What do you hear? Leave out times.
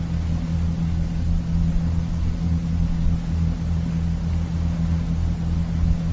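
Steady low engine drone: a deep hum with a slight regular pulse, over an even hiss.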